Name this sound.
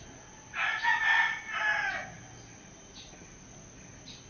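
rooster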